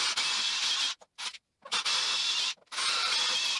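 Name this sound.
power tool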